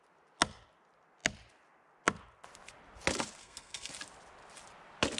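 Dry dead branches being chopped with a hatchet for firewood: about six sharp chops a little under a second apart, the last two longer, with a cracking, splintering sound.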